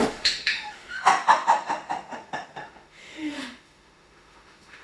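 A person laughing: a loud burst, then a quick run of cackling pulses that die away over about three seconds, ending in a short falling breathy sound.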